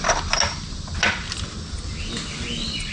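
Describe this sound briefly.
Hands refitting parts in a car engine bay: irregular clicks, taps and light knocks of plastic connectors, hose and clips.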